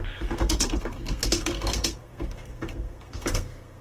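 Typing on a computer keyboard: a quick run of keystrokes, thinning out and stopping shortly before the end, as a web search is typed in.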